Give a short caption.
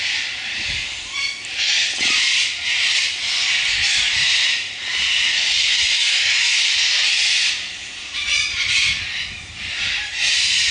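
Sulphur-crested cockatoos screeching.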